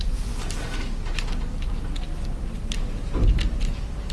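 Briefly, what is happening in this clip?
Scattered small clicks and ticks of a screwdriver turning tiny screws into a laptop hard drive's metal caddy.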